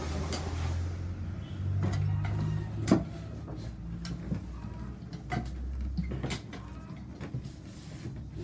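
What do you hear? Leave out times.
Handling sounds of a heavy cast-iron flatiron pressed and worked over a straw hat crown on a wooden block: scattered knocks and rubbing.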